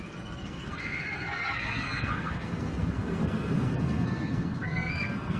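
Mack bobsled coaster cars rumbling along the trough track, getting steadily louder as they approach, with high wavering squeals over the rumble in the second half.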